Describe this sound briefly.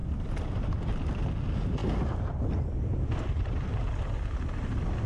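Wind buffeting the camera microphone as a mountain bike descends a dirt trail at speed, with tyre noise on the dirt and a few sharp knocks as the bike rattles over bumps.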